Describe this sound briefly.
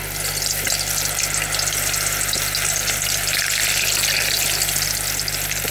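Potato slices dropping into a pot of hot oil, sizzling as they fry, with many small crackles through a steady hiss.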